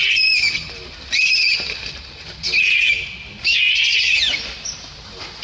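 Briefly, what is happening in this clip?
Baby macaque crying in high-pitched squeals: a few faint calls early on.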